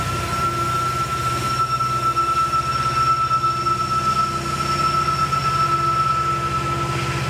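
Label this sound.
freight train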